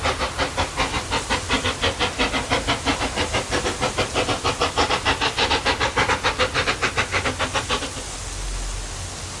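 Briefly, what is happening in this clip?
Steam tank locomotive No. 6 Renshaw working a goods train.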